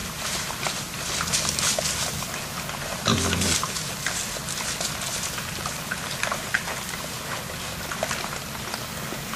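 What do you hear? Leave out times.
Wild hogs feeding and rooting: faint rustling and crunching ticks.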